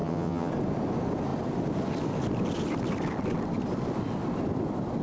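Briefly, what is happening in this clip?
Wind buffeting the camcorder's microphone as it rides outside a moving car, a steady rushing noise, with the car's running noise mixed in.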